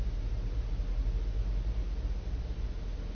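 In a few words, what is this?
room tone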